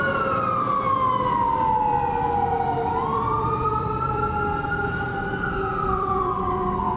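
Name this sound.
siren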